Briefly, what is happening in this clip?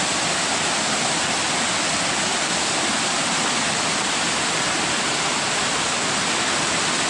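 A rocky mountain stream rushing over boulders through rapids and small cascades, a steady, loud rush of water.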